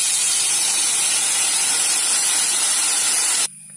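Tamarind water poured into a kadai of hot oil and fried spices, sizzling with a loud, steady hiss as the water hits the hot oil. The hiss cuts off suddenly near the end.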